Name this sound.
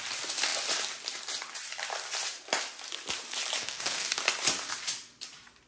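packaging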